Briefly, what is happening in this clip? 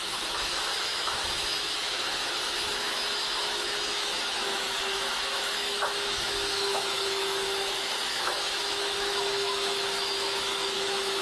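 A running machine's steady drone with a thin high whine, a lower hum that comes and goes, and a few faint clicks.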